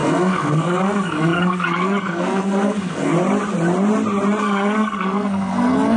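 Mk2 Ford Escort RS2000 drifting: the engine revs rise and fall over and over as the rear tyres squeal and spin. Near the end the revs climb and are held at a steady higher pitch.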